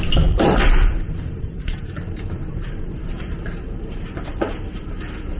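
Two loud, close knocks about half a second in, like something wooden shutting or being bumped, then a faint click a few seconds later, over a steady low room hum.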